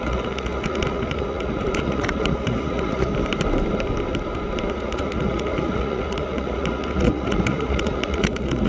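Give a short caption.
Bicycle riding over snow on a frozen lake: the steady rolling noise of the knobby tyres on the snow, with wind noise on the microphone.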